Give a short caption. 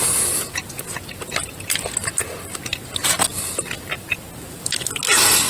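A person chewing a mouthful of loco moco (rice, fried egg and hamburger patty in sauce) close to the microphone, with scattered small clicks.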